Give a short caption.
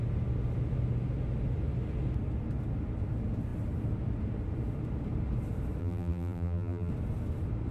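Camper van driving on a road: a steady low rumble of engine and tyres.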